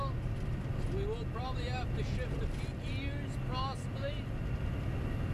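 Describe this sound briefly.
Semi truck's diesel engine pulling hard up a hill, a steady low drone heard from inside the cab. A voice carries on over it at intervals.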